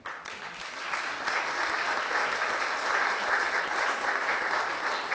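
Audience applauding: a roomful of people clapping, breaking out suddenly in the first moment and keeping up a steady level.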